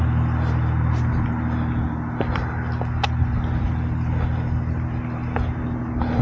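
Onewheel GT electric board's hub motor humming steadily while riding, with a rushing noise and a few brief high ticks over it.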